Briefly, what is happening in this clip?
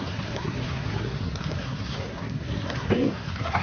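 Open-air reservoir shore ambience: steady wind rumble on the microphone with water lapping at the shoreline, and a few faint distant voices now and then.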